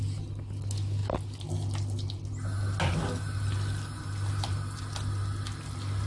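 Silicone spatula stirring and pressing a thick chicken, flour and milk filling in a saucepan: soft squelching, with three sharp knocks of the spatula against the pan, the loudest about a second in. A steady low hum runs underneath.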